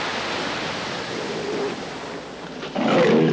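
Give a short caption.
Surf washing on a beach.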